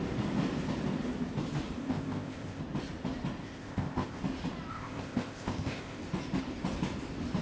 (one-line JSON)
{"title": "Coimbra-B, Coimbra, Portugal - Coimbra B train station", "date": "2019-08-07 19:13:00", "description": "trains, kids singing and playing games on the platform, train announcements, people talking", "latitude": "40.22", "longitude": "-8.44", "timezone": "GMT+1"}